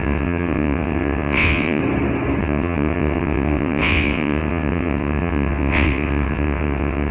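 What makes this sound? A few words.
barbell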